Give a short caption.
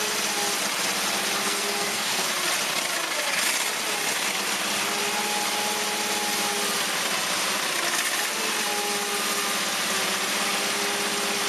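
Case lawn tractor's 20 HP Onan twin-cylinder engine running on a prime of gas poured down the carburetor.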